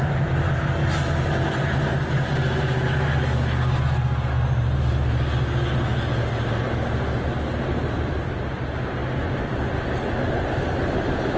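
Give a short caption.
Freight train passing. The cars rumble and clatter on the rails.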